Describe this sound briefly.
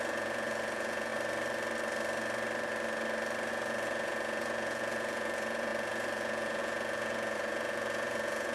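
Film projector running.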